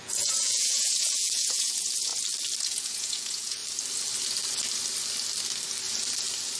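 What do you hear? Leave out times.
Chopped onions dropped into hot oil in a pan, sizzling.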